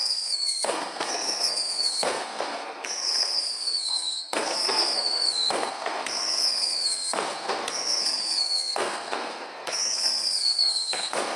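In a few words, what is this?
fireworks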